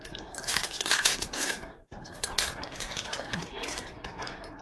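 Crinkling wrapper of a Topps Allen & Ginter trading card pack being handled and torn open by hand, a dense crackle with a short break about two seconds in.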